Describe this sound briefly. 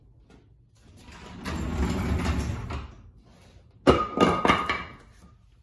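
Scraping and shuffling.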